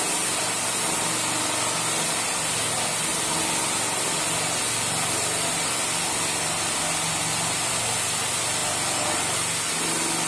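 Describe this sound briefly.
Electric drill running steadily, spinning a wooden dowel in a homemade lathe jig while it is hand-sanded.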